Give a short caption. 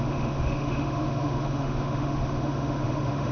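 Electric boat motor humming steadily, with short high chirps in small runs of three or four now and then.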